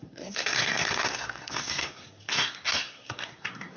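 A deck of oracle cards shuffled by hand: a dense riffling rush for about a second and a half, then a few separate sharp snaps of the cards.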